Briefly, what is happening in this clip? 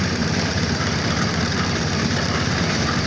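An engine running steadily at a constant speed, with an even rapid pulse and no separate hammer blows standing out.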